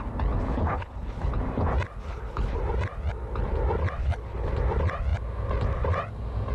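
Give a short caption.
Vinyl record scratching on a turntable: a sample pushed back and forth in quick strokes, each a short rising or falling pitch sweep, with low thuds beneath.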